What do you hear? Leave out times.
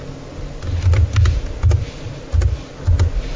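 Scattered clicks of a computer mouse and keyboard.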